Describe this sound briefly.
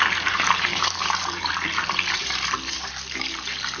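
Cornstarch-coated chicken pieces deep-frying in hot oil, held at 170–180 °C, in a stainless steel saucepan.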